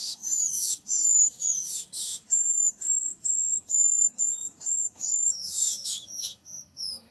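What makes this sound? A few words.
gerygone chick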